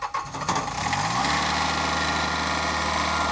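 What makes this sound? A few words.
lawn mower engine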